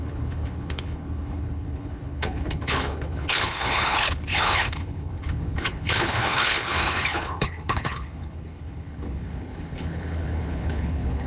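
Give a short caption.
Tool work on a front brake caliper bracket's bolts with a 19 mm socket.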